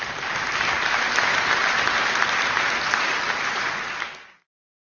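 Audience applauding, a dense steady clapping that cuts off suddenly about four and a half seconds in.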